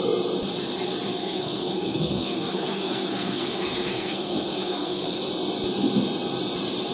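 Water running steadily from a bathroom sink faucet into the basin, an even rushing hiss.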